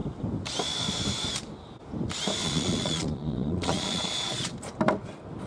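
Cordless drill boring three small pilot holes through a softwood board, in three short runs of about a second each, the motor whining up and winding down each time. A single knock follows.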